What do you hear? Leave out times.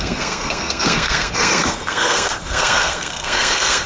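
Mountain bike ridden fast down a dirt trail: knobby tyres rolling over dirt and roots, with irregular knocks and rattles from the bike as it hits bumps.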